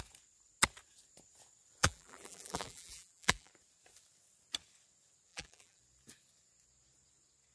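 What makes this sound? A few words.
wood knocking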